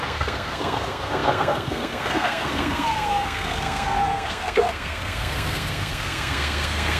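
Pickup plow truck's engine running as its front blade pushes heavy slushy snow into a pile, with wind buffeting the microphone. A short whine comes in about halfway through.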